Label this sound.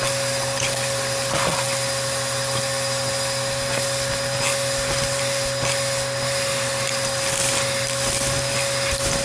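vacuum cleaner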